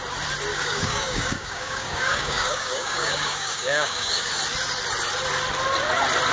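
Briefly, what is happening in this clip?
Electric RC scale truck running on a 6S battery, its motor whining and rising and falling with the throttle as it churns through mud and water, with background voices throughout.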